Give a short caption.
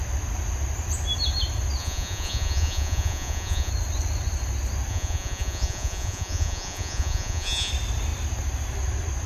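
Woodland ambience.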